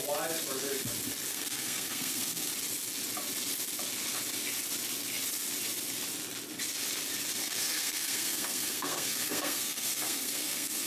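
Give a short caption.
A chicken breast searing in oil in a stainless steel pan, sizzling steadily, with a few sharp clicks.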